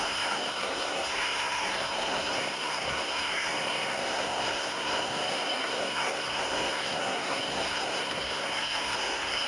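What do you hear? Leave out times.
Dirt bike engine heard from on board, its revs rising and falling again and again as the throttle opens and closes, over a steady noisy rush.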